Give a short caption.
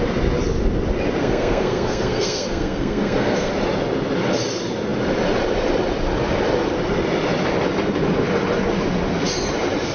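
Intermodal freight train of wagons carrying lorry semitrailers rolling past close by: a loud, steady rumble of wheels on rail, with repeated clicks over rail joints.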